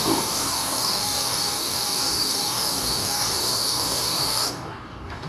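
Pickup truck's hydraulic lift gate lowering: a click, then a steady hiss with a faint whine that cuts off suddenly after about four and a half seconds, when the platform reaches the ground.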